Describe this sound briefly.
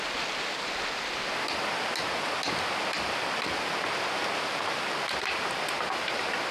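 Steady rush of river water spilling over a rock ledge.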